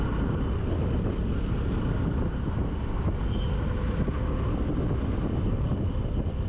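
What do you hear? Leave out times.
Continuous road traffic noise while moving through city streets, with a heavy, steady low rumble of wind on the microphone and a few short high beeps now and then.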